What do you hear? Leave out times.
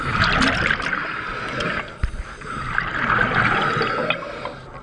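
Scuba diver breathing through a regulator underwater.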